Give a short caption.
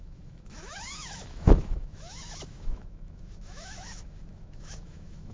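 A series of short scraping and rustling handling noises, one with a quick squeaky falling glide.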